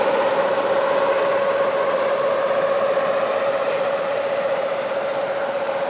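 NZLAV eight-wheeled armoured vehicle driving slowly, its diesel engine and drivetrain running with a steady, mid-pitched whine over the engine noise.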